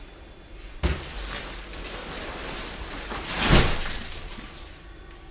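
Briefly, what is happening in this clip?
Rustling and crinkling of a large plastic-wrapped parcel being handled.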